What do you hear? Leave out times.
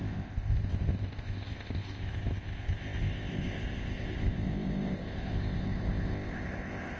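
Case backhoe loader's diesel engine working under load, revving up and down several times as its loader bucket pushes into a barn wall. Bursts of wood cracking and crunching as the barn's timbers and metal siding give way.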